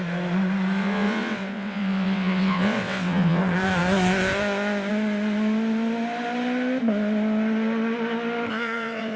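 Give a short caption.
Rally car engines at full stage pace. The first car revs hard out of a hairpin and pulls away through the gears.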